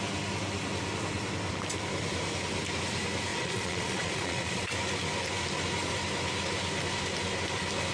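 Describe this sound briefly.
A few sharp clicks and knocks as a wing fuel-tank filler cap and an avgas pump nozzle are handled and the nozzle is fitted into the filler neck.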